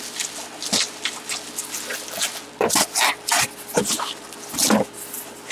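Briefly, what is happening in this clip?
Hands handling a cardboard box and plastic packaging: a run of short, irregular rustles, scrapes and crinkles as it is opened and unpacked.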